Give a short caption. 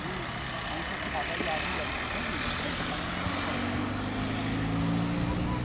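Road traffic: a car driving past on the road, over a steady low rumble.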